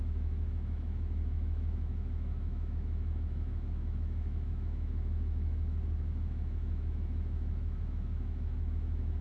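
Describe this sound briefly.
Diesel engine of a KiHa 40 railcar idling steadily while the train stands at the platform, heard from inside the car as a deep, even drone with a faint steady hum above it.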